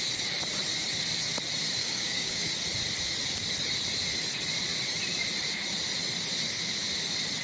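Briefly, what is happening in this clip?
Continuous insect chorus in the surrounding forest, a steady high-pitched drone, with scattered faint clicks.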